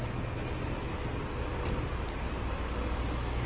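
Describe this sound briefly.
Street traffic: a steady low rumble of vehicles.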